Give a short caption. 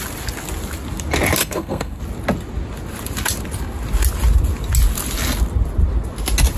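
Scissors snipping through onion leaves.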